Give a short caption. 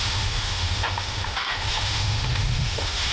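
Coconut milk poured into a hot wok, sizzling and steaming over a low rumble, with a few light knocks.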